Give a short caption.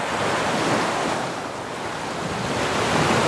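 Small sea waves breaking and washing up a sandy shore.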